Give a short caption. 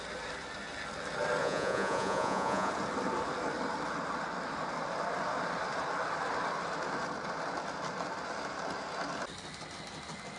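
Model train running on track laid on a bare board, its motor and wheels rattling along the rails.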